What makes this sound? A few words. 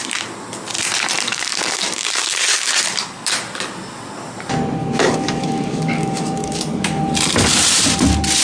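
plastic bag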